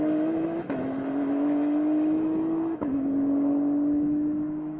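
Honda NSX GT3 Evo22's 3.5-litre twin-turbo V6 accelerating hard, its note rising through the revs with two quick upshifts, about a second and a half and two and a half seconds in. The sound fades near the end as the car pulls away.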